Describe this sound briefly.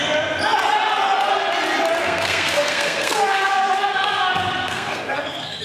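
Voices calling out in a large, echoing gymnasium, with a basketball bouncing on the hardwood court.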